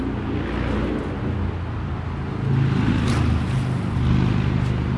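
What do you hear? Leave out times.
Highway traffic.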